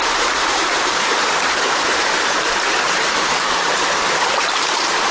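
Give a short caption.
Mountain stream rushing steadily over rocks, with a few faint ticks now and then.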